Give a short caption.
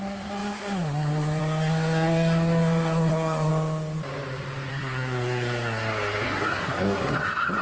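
Fiat Seicento rally car's small four-cylinder engine pulling hard as it approaches, rising in pitch and getting louder.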